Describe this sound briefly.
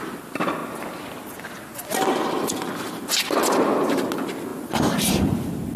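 Tennis rally on an indoor hard court.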